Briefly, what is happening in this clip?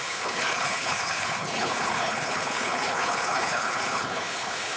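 Fishing boat's engine running steadily under way, mixed with the rush of churning wake water.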